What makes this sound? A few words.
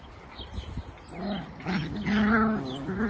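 puppy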